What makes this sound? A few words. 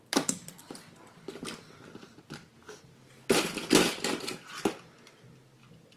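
toy cars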